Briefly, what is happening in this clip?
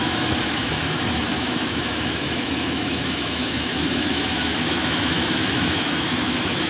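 Trains moving through a station, including an alex train's diesel locomotive.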